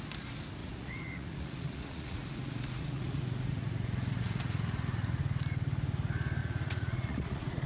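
An engine running with a low, steady drone, growing louder from about two seconds in and easing slightly near the end, as if drawing nearer.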